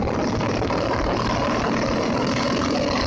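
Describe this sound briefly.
Motorcycle riding at road speed.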